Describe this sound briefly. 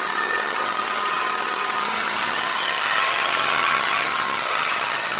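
Kubota M5140 tractor's diesel engine running steadily under load while pulling a box blade.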